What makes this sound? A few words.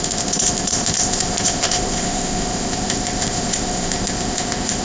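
keypad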